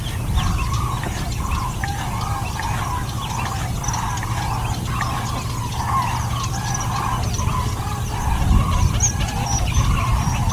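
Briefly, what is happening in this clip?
A dense, steady background chorus of short, repeated animal calls.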